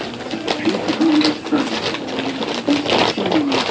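Light clicks and rattles of small objects being handled by hand, under a low wavering coo-like tone.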